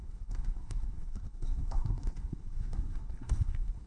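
Typing on a computer keyboard: a run of light key clicks as a short terminal command is typed and entered.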